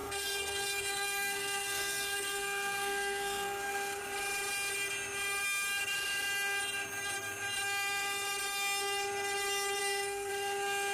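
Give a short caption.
The eight spindle motors of a multi-head 3D CNC router carving wood, running together with a steady high whine over the rasp of the bits cutting.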